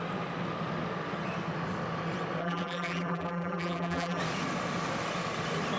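Radio-controlled model Volvo FH16 750 logging truck driving, its sound module giving a steady diesel-engine hum over the even noise of a busy hall; the sound brightens a little about halfway through.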